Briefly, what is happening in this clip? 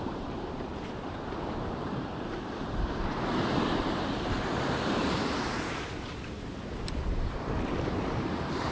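Ocean surf breaking and washing up a sandy beach, rising and falling in surges.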